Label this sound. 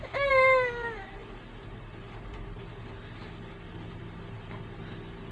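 baby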